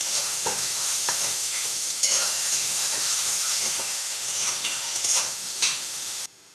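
Ash gourd pieces sizzling in oil in a metal kadai while a metal spatula stirs them, scraping and clicking against the pan. The sizzle and stirring cut off suddenly near the end.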